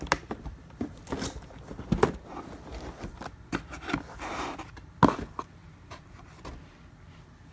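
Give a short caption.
Cardboard blaster boxes of trading cards being handled and set into a display box on a table: irregular taps, knocks and scrapes in clusters.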